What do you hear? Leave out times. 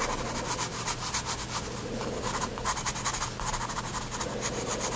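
Soft 9B graphite pencil scratching on sketchbook paper in many short, quick strokes as it shades a small area.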